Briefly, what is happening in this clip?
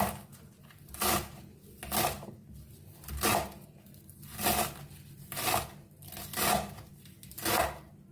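Kitchen knife chopping a bundle of gandana (Afghan leek) greens on a wooden cutting board.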